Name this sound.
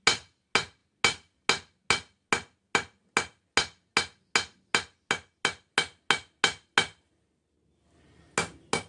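hammer and anvil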